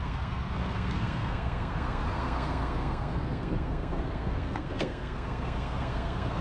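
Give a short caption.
Kenworth T680 semi truck's diesel engine idling steadily.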